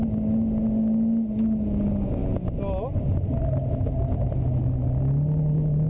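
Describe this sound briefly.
Renault Clio Sport rally car's engine heard from inside the cabin, driven hard. Its pitch climbs and drops again and again as it accelerates and lifts between chicanes.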